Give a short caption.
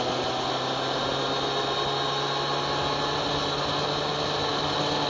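Kawasaki ZX-10R inline-four engine heard on board while riding.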